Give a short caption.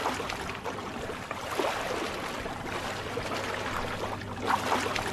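Pool water splashing and sloshing in irregular surges, as of someone swimming.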